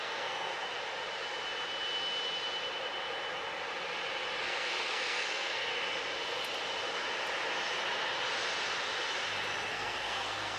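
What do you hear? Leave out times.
Boeing 777-200ER's General Electric GE90 turbofan engines running at taxi power as the airliner rolls past.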